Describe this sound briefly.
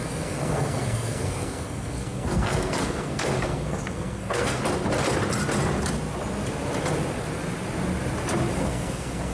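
Kobelco hydraulic excavator's diesel engine running steadily.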